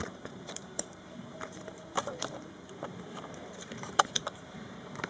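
Panini Adrenalyn XL trading cards being shuffled and flicked through by hand: faint, irregular card clicks and rustles, with one sharper snap a little past three and a half seconds in.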